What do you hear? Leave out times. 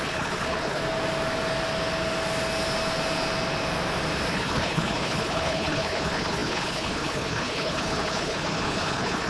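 Jet engines of a Japan Airlines Boeing 777-200ER running steadily as the airliner rolls out along the runway just after touchdown, a constant wash of jet noise with a thin steady whine through it.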